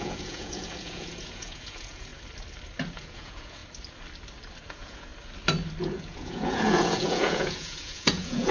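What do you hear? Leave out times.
Beaten eggs sizzling in butter in a nonstick skillet while a metal spatula pushes and scrapes them around the pan to scramble them. The spatula strokes come irregularly.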